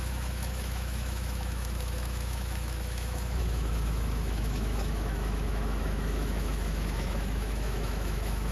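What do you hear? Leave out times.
Tractor engine running steadily while driving a PTO-powered sugarcane stubble-levelling machine (a Matsumoto Kiko kabu-soroe machine) through dry cane trash, a deep, even engine hum.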